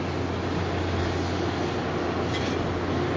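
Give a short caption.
Loram rail grinder train passing at close range: diesel engines running with a steady low hum under the continuous rolling noise of its grinding cars and tank cars.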